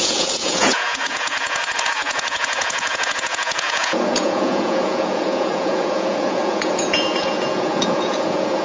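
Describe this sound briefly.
Stick (arc) welding with a 2.6 mm electrode: the arc crackles and sizzles steadily, its crackle changing abruptly several times as the weld runs stop and start.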